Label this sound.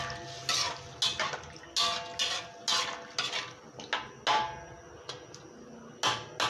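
wok and spatula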